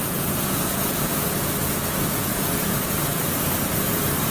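Rice mill machinery running: a loud, steady mechanical noise with a faint hum underneath, unchanging throughout.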